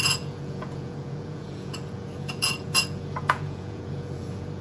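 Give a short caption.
Biscuits being dipped in a ceramic bowl of milk and set down in a glass baking dish: scattered light clinks and taps against the glass dish and the bowl, with a steady low hum underneath.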